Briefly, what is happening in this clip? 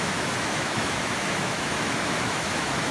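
A river in flood.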